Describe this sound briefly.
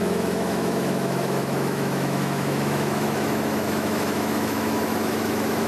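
Sunseeker Portofino 40 motor cruiser running at speed: a steady engine drone over wind and rushing water.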